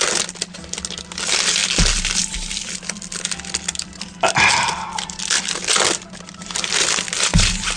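Hands tearing open and crinkling the plastic wrappers of trading-card packs, with the rustle of cards being handled. There are two soft low thuds, about one and a half seconds in and late on.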